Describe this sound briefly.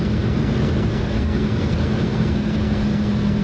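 Cabin noise of an Embraer E190 taxiing, heard from a passenger seat: its GE CF34 turbofans running steadily at low taxi power under a steady low hum.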